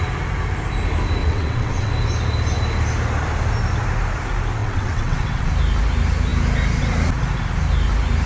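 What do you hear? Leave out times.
Steady low outdoor rumble with faint, scattered chirps of small birds.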